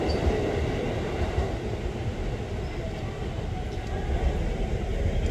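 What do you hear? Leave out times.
A JR 205 series electric commuter train pulling away from the platform and gathering speed as its cars roll past, with the whine of its traction motors rising in pitch.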